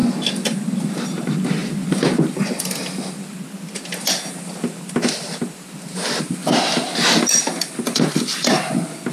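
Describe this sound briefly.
Irregular small metallic clicks and clinks of an L-shaped hand key working the bolts of a motorcycle's rear brake disc loose, with a low steady hum underneath.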